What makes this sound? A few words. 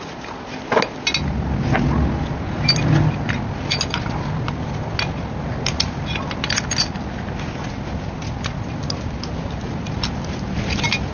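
metal hardware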